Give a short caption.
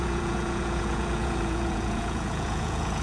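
Ford 4610 tractor's three-cylinder engine running steadily as the tractor drives.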